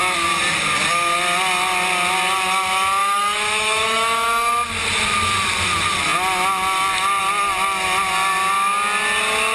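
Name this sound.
kart engine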